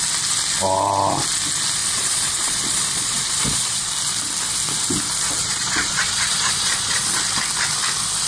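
Beef fillet steaks searing in hot fat in a frying pan: a steady sizzle with scattered crackles of spattering fat, the meat freshly laid in and still raw on top.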